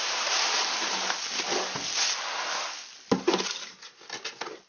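Plastic bubble wrap rustling and crinkling as a wrapped item is pulled out of a cardboard box, then a sharp knock about three seconds in, with a few smaller rustles and knocks after it.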